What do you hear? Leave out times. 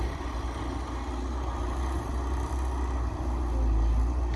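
Diesel engines running steadily: a Hyundai Robex 1300W wheeled excavator working, with farm tractors running close by. A few short sharp knocks stand out over the rumble.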